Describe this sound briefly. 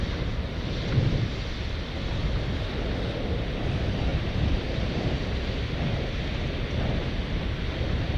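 Wind rumbling on the microphone of a camera riding on a moving bicycle, over steady street-traffic noise.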